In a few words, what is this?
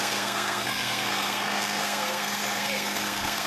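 belt sander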